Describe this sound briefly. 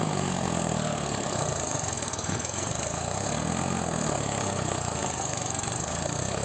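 Mahindra 265 DI tractor's three-cylinder diesel engine labouring under load as it tries to drag a heavily loaded trolley out of mud. The revs rise and fall several times.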